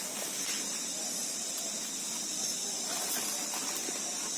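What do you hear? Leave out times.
Steady high-pitched chorus of insects, with a few light clicks and knocks as a small wooden stingless-bee hive box is handled.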